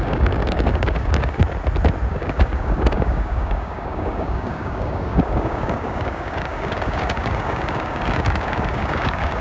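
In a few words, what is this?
vehicle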